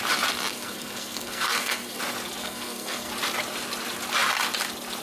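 Husks being torn and stripped off an ear of fresh corn by hand, in a few short ripping rustles.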